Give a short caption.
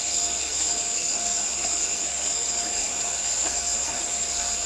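Crickets and other night insects trilling steadily in several high-pitched layers, over a faint low hum.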